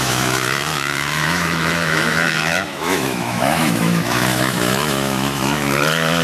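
Motocross dirt bike engines at racing throttle. The note holds steady for about three seconds, then rises and falls as the throttle is rolled on and off over the jumps.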